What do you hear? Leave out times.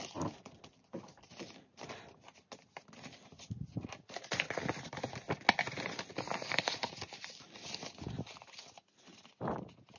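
A sheet of printer paper being folded and creased by hand on a wooden table: irregular rustling and crinkling with many short, sharp clicks as the creases are pressed in.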